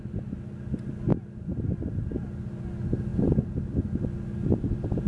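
Steady low engine drone of the Seastreak Commodore high-speed catamaran ferry running at speed across the water, with gusts of wind buffeting the microphone and a single sharp click about a second in.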